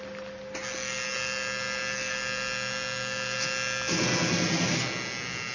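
Tattoo machine buzzing steadily, starting about half a second in, with a louder burst of noise for about a second past the middle.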